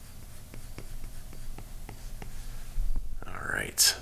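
Apple Pencil tip tapping and sliding on the iPad's glass screen, a series of light ticks over a faint steady hum. Near the end a louder breath at the microphone.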